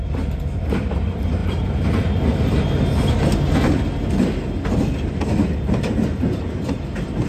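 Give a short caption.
A freight train passing close by, led by diesel locomotives.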